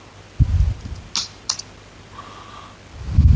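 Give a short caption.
A few separate computer keyboard keystrokes clicking as code is typed, with short, low, muffled sounds in between.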